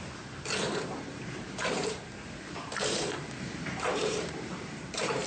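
Milk squirting from a cow's teat into a steel pail during hand milking: a short hissing spurt about once a second, six in all.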